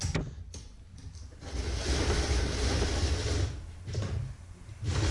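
Electric vegetable shredder running as cabbage heads are pushed down into it and shredded: a steady motor rumble with a rough shredding noise that grows louder, drops off for about a second near the end, then picks up again.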